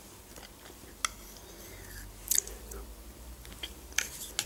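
Mouth sounds of someone eating yogurt with a metal spoon: soft lip smacks and light clicks, about five of them, spread through the stretch.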